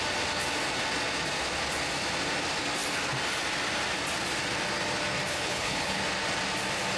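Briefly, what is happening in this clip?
Continuous nut frying line running: a steady, loud machinery noise from the inclined stainless-steel flight conveyor carrying fried nuts and the equipment around it, with a faint constant whine.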